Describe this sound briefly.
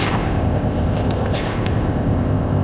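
Pages of a thick paperback textbook being turned by hand: a few short paper rustles.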